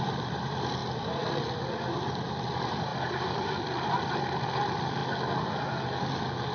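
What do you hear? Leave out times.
Drag-racing cars doing burnouts one after another, several of them supercharged: engines held at high revs and revved up and down. The sound cuts off abruptly a few times.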